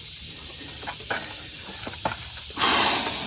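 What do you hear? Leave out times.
A spin-on fuel filter canister being handled and threaded onto its head, giving scattered small clicks and taps, over a low steady hum.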